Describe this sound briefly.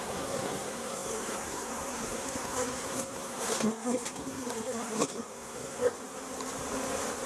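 A large colony of honeybees buzzing in a loud, steady hum around an open hive, stirred up by having its comb frames lifted and moved. Scattered short knocks come from the wooden hive frames being handled.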